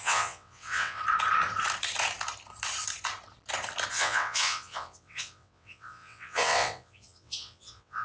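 Baby monkey chewing popcorn: a faint, irregular run of soft crunches and clicks, the loudest about six and a half seconds in.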